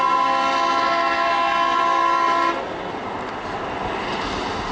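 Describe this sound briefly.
Mount Washington Cog Railway steam locomotive's whistle.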